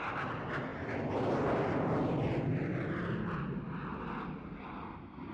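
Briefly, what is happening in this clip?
Yakovlev Yak-141 VTOL jet's engines at close range.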